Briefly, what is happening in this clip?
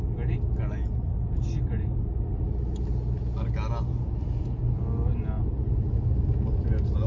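Car cabin noise while driving: a steady low rumble of engine and road, with quiet talking now and then.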